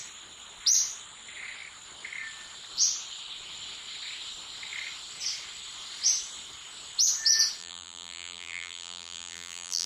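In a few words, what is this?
birds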